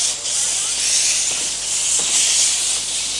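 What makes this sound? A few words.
steam locomotive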